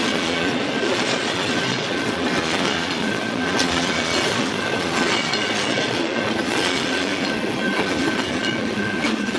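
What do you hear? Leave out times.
Double-stack intermodal well cars of a freight train rolling past at speed: a loud, steady rumble of steel wheels on rail with regular clacks. A thin, steady high-pitched tone sounds over it throughout.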